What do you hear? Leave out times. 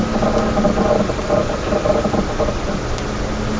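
Sliced onions frying in hot oil in a pan, sizzling steadily over a constant hum, with a few light clicks as they are stirred.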